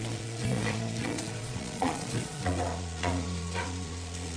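Onions, garlic, chilli flakes and curry leaves sizzling in hot coconut oil in a nonstick frying pan while a wooden spatula stirs them, with repeated scraping strokes against the pan, over a steady low hum.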